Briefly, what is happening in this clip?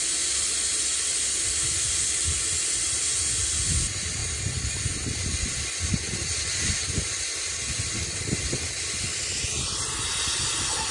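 Hitachi diesel-electric locomotive No. 4505 standing with its engine running: a steady hiss over an uneven low rumble, on a trial start after a breakdown.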